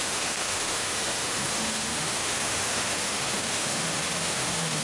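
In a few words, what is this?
rain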